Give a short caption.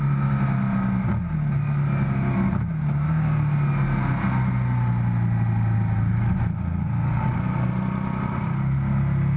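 Racing motorcycle engine heard from the bike itself, running loud and steady. Its note slides down in several long falls as the bike eases off and slows.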